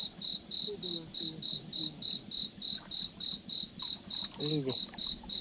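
A cricket chirping steadily: one high, even pulse repeated about three and a half times a second.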